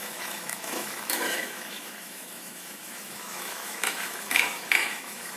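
Metal spatula scraping and clacking against a kadhai while chicken pieces in butter are stirred: a clack at the start, another about a second in, and three close together near the end.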